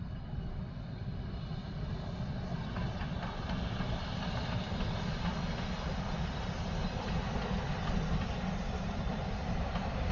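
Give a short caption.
Steam train passing, its rumble growing steadily louder.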